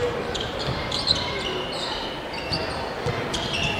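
Live basketball court sound: a ball bouncing on the hardwood and sneakers squeaking in short bursts as players move, over the hum of the arena.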